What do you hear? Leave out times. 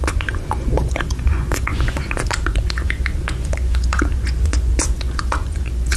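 Close-miked mouth sounds with almost no voice: a dense, irregular run of wet clicks, tongue taps and lip smacks from inaudible whispering into a fur-covered microphone.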